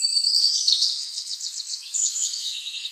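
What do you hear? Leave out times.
A songbird singing.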